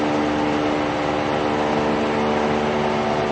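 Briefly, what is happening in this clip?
PVD vacuum coating machine running a coating cycle: a steady machine hum made of several held tones over a noisy rush.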